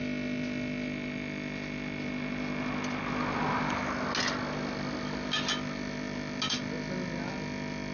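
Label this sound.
tweezers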